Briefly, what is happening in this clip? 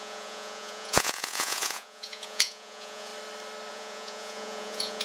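Stick (arc) welding.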